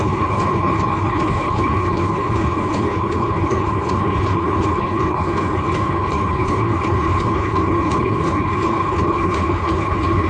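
Silvel 8 kW diesel air heater starting up: its blower fan runs with a steady whine that creeps slightly higher in pitch, while the fuel pump ticks about three times a second.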